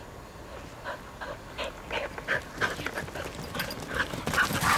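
A dog panting hard as it runs up close, the quick breaths getting louder as it nears and loudest near the end.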